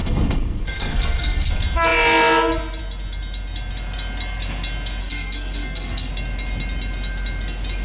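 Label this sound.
train horn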